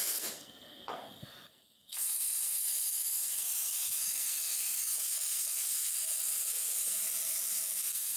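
Air-powered Mityvac Mini Fluid Evacuator: a sharp click about half a second in as the shop-air hose coupler goes on, then compressed air hisses steadily through the venturi for about six and a half seconds and cuts off suddenly, drawing old coolant out of the radiator reservoir under vacuum.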